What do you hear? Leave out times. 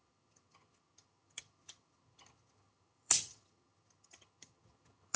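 K'nex plastic connectors being snapped onto rods and into each other by hand.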